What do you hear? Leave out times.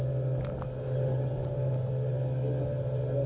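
Outboard motor of an inflatable raiding boat running steadily at speed.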